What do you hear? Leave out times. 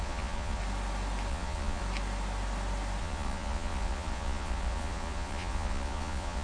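Steady low electrical mains hum with evenly spaced overtones, unchanging throughout, with a couple of faint ticks.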